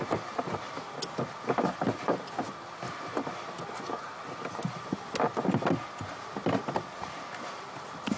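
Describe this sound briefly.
Hard plastic clicks, knocks and rattles in irregular clusters as a Mahindra XUV500's glove box is unclipped and lowered by hand.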